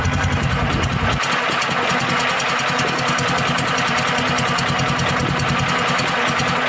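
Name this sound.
motorcycle engine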